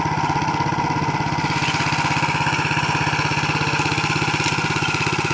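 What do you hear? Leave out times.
Single-cylinder engine of a Motor Sich MB-9E walk-behind tractor running steadily while the machine pulls a harrow.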